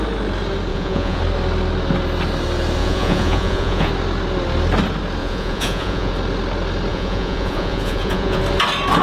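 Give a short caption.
Komatsu HB215LC hybrid excavator running under work, its engine and hydraulics giving a steady hum with a held whine that wavers as the boom and TMK MultiGrab grapple move. Several sharp knocks come through it as the grapple works.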